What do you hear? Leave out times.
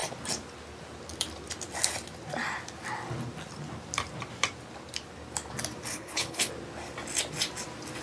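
Shellfish shells cracked and pulled apart by hand, giving irregular clicks and crackles, mixed with chewing and sucking mouth sounds.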